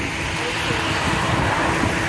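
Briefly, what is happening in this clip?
A car passing close by on the street.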